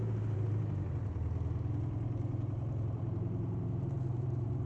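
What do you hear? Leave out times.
A vehicle engine idling close by, steady with a slight wander in pitch.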